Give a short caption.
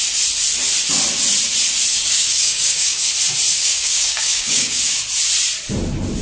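Paint roller being worked back and forth over a wall, a rhythmic rasping hiss of quick repeated strokes.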